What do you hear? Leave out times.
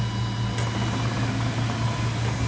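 Océ Arizona 480 GT UV flatbed printer running while printing: a steady low hum with a faint high tone.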